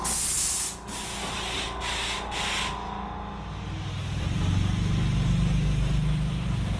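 Compressed-air paint spray gun hissing in a few short bursts as paint is sprayed, then an air compressor running with a steady low drone.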